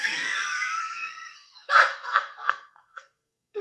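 A man laughing hard. First comes a long, high, rising squeal of laughter, then a run of short bursts of laughter about one and a half seconds in.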